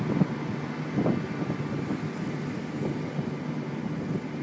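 Steady drone of a tuna purse seiner's engine and deck machinery, mixed with wind and sea noise, with a few short louder sounds over it in the first three seconds.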